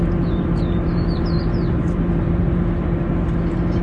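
A small bird giving a quick run of about six short, high chirps in the first two seconds, over a steady low hum.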